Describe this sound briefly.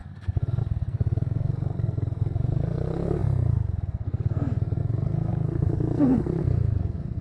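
Dirt bike engine running at low trail speed, rising and falling in pitch as the throttle is worked.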